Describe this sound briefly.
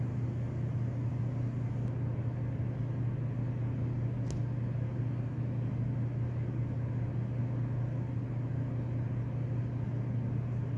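A steady low hum, unchanging throughout.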